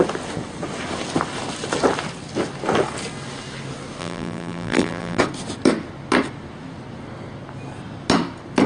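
A small hand spade scraping and digging in loose dry soil, then knocking against a flowerpot: four sharp knocks between about four and a half and six seconds in, and three more near the end.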